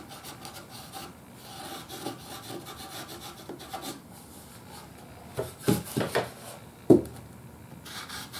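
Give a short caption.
Felt-tip Marks-A-Lot marker rubbing and scratching over the wood of a small radio cabinet as the black trim areas are coloured in. A few light knocks sound now and then.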